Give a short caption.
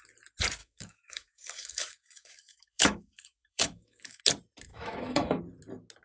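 Glossy slime mixed with foam beads and glitter being folded, stretched and squeezed by hand: wet squelching broken by many irregular sharp pops and crackles.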